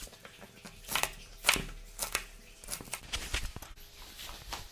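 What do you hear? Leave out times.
Kitchen knife chopping green chillies on a plastic cutting board: irregular sharp knocks of the blade through the chilli and onto the board.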